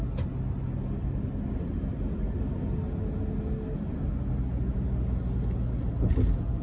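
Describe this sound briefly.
Car driving on an expressway: a steady low engine and tyre rumble.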